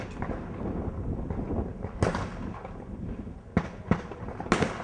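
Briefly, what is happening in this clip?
Competition trap shotguns firing on several stands at once: an irregular series of about a dozen sharp reports, some close together, some louder and nearer than others, over steady outdoor background noise.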